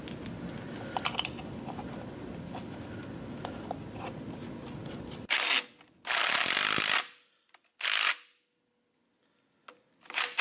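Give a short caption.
A few faint clicks of metal parts being handled.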